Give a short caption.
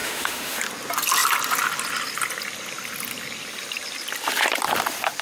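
Water trickling and bubbling, with scattered sharp little clicks and pops.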